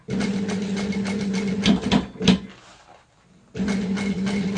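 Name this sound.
sewing machine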